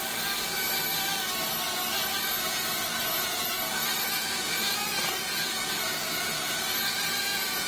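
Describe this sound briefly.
Small quadcopter drone's propellers buzzing steadily as it hovers, running without a battery on power sent wirelessly from the coil pad beneath it.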